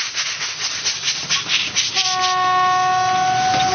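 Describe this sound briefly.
Steam locomotive whistle: a blast, a short break.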